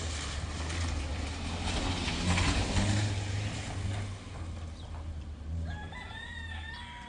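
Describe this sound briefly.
A Peugeot Pars sedan drives up on a dirt street.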